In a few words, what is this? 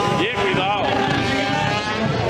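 motorcycle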